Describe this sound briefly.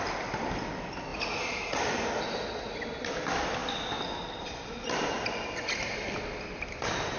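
Badminton rally in an echoing indoor hall.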